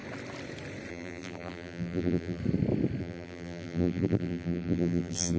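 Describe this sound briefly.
Gusts of wind buffeting the microphone in irregular bursts, over the faint steady hum of a distant boat engine.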